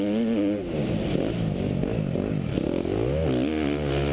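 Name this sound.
motocross bike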